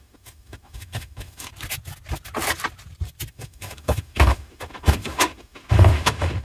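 Irregular rustling and light knocks of things being handled and moved about in a small room during tidying, with a louder cluster near the end that stops abruptly.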